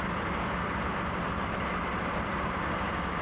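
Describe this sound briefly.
A JR DD51 diesel-hydraulic locomotive's two V12 diesel engines idling steadily while it stands still.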